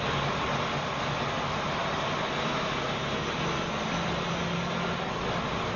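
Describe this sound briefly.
Scania K93 bus's rear-mounted 9-litre six-cylinder DS9 turbo diesel running under way, heard from inside the passenger cabin over a steady wash of road noise.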